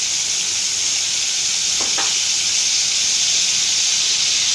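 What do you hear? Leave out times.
Bay leaves and cumin frying in hot oil in a nonstick pan: a steady sizzle that grows gradually louder.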